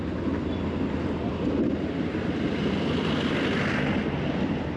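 Steady vehicle and road noise with wind on the microphone. A louder hiss swells about three seconds in and fades by about four seconds.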